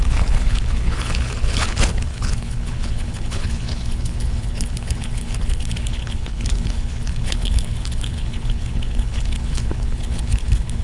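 A pet rat gnawing and chewing a piece of food: a rapid, uneven run of small crunchy clicks and crackles, over a low steady hum.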